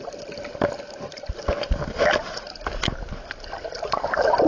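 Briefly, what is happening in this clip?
Under water: gurgling air bubbles from scuba divers.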